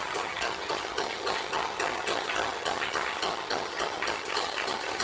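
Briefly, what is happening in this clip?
Concert audience applauding.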